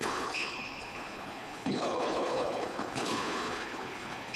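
Tennis ball rally on an indoor hard court: four sharp pops of the ball off the racket strings and the court, about one every second and a half, echoing in the hall. Two short high squeaks of shoes on the court come in between.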